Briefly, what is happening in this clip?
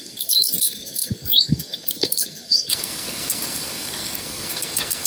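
Common pipistrelle bats roosting in a wooden bat box, chittering with rapid high-pitched squeaks and clicks.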